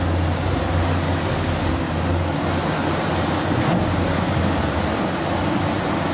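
Cat 6015B hydraulic mining excavator's diesel engine running steadily as the machine works, with a low hum under a constant rush of noise as it dumps a bucket of earth into a dump truck.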